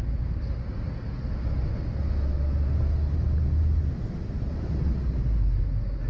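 Mini Cooper S Roadster's turbocharged 1.6-litre four-cylinder running while the car drives along, a steady low rumble mixed with road and wind noise.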